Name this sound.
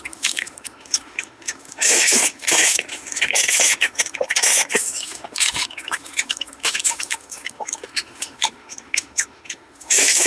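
eating noodles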